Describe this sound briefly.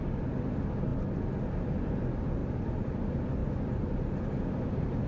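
Steady low rumble of a moving car's road, tyre and engine noise, heard from inside the cabin.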